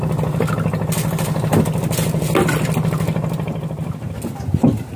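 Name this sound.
boat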